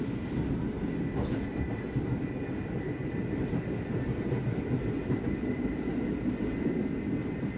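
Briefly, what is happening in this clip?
R44 subway car running along the Staten Island Railway, heard from inside: a steady rumble of wheels on rail, a faint steady high whine, and an occasional click from the track.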